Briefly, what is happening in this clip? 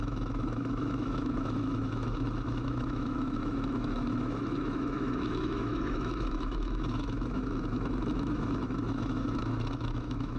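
Racing kart engine running hard, heard onboard, its pitch shifting as the kart speeds up and slows through the corners, over a steady hiss of wind and wet-track spray.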